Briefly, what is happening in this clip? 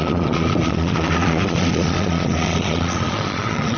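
Motorcycle engine running at low speed.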